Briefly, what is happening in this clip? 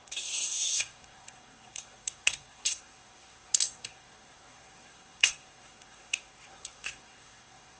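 Plastic prisms of a Rubik's Snake clicking as they are twisted against one another.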